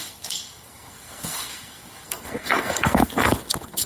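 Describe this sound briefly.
Irregular light clicks and knocks close to the microphone, from hands handling the exhaust manifold gasket and metal parts at the cylinder head.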